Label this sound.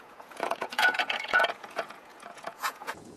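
clothing rustle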